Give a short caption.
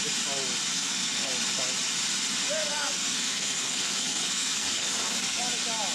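BR Standard Class 4 steam locomotive 76079 standing with steam hissing steadily, with faint voices in the background.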